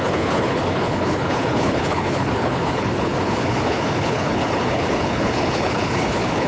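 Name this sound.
freight train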